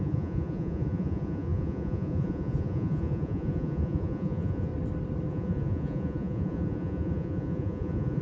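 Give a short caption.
Steady jet engine and airflow noise heard inside an airliner cabin in flight: a constant roar with a few held humming tones over it.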